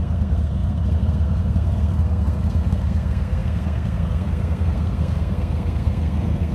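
Several Wheel Horse garden tractor engines running steadily as a line of the tractors drives slowly past.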